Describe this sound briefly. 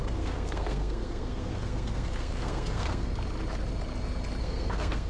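Fishing boat on open sea: a steady low rumble of the boat and wind on the microphone, with several short swishes of water against the hull.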